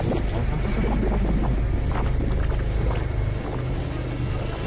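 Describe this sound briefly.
Road traffic on a multi-lane road passing close by, a steady low rumble with wind on the microphone.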